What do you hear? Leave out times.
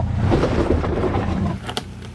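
Small hatchback engine running steadily at low revs as the car creeps down a steep dirt slope, with a few short knocks from the car on the rough ground.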